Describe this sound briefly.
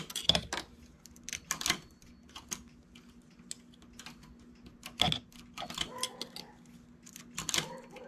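Irregular light clicks and taps of the knitting machine's metal needles and a hand transfer tool as stitches are lifted off and crossed by hand to form cables, over a faint steady hum.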